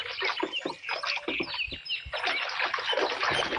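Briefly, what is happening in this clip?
Water splashing as a muddy plastic toy gun is washed, with birds chirping in the background.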